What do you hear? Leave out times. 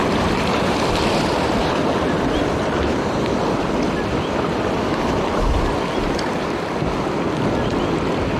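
Small sea waves washing against a rocky shoreline, with wind on the microphone.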